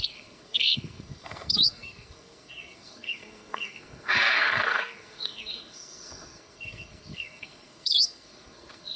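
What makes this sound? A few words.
macaw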